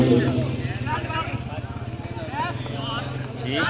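Voices of players and onlookers calling out across a football pitch during play, over a steady low mechanical hum.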